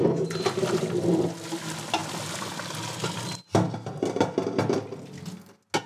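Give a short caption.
Pot of pasta being drained.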